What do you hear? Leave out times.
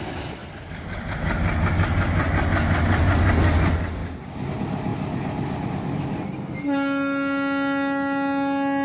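Bangladeshi broad gauge diesel locomotives.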